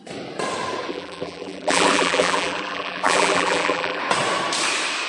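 Badminton rackets striking a shuttlecock in a rally: about six sharp hits, roughly a second apart, each ringing out in a long echo through a large hall.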